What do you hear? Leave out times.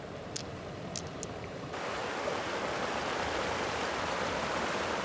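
A few light, sharp clicks of pearls being handled.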